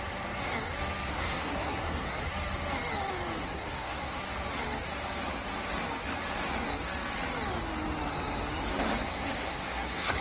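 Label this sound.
chainsaw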